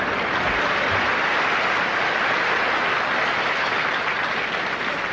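Theatre audience applauding steadily, fading slowly toward the end.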